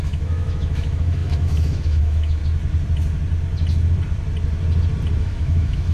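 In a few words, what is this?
car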